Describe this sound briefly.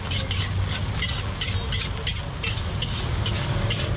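Metal ladle scraping and clanking against a large steel wok as egg fried rice is stir-fried, the rice sizzling.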